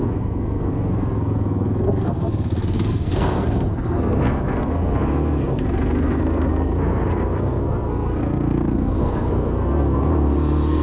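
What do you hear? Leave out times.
Yamaha XT350's single-cylinder four-stroke engine running under load as the dual-sport motorcycle rides a dirt track, the engine note rising and falling slightly with the throttle. A few brief rushes of noise come and go over it.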